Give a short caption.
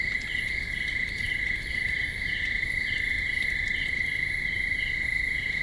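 Night chorus of insects in tropical forest undergrowth: one caller holds a steady high trill, while another repeats short chirps at an even pace over it.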